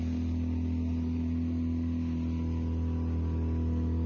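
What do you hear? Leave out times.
A fishing boat's engine running at a steady speed, an unchanging drone.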